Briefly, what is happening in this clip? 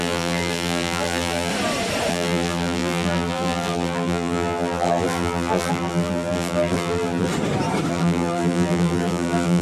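Kuranda Scenic Railway train running, a steady loud rumble and rattle of carriage wheels on the rails heard from aboard a carriage.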